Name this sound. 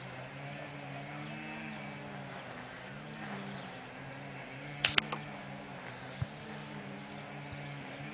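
air rifle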